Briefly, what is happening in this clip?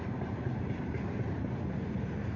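Container flatcars of a long freight train rolling past close by.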